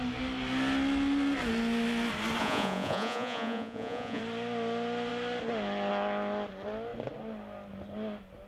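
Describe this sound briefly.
Peugeot 106 rally car engine revving hard, its pitch rising as it approaches.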